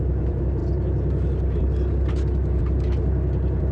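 Fishing boat's engine running with a steady low hum, with a few faint clicks about two to three seconds in.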